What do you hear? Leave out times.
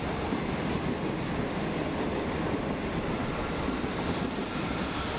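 Express passenger train of 25Z coaches passing at speed: a steady rumble and rush of wheels on rail, with a few faint clicks.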